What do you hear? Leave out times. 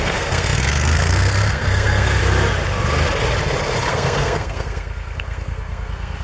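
Argo eight-wheel amphibious ATV running through snow on rubber tracks.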